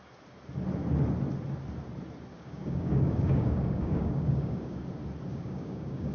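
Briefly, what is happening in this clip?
Steady rain.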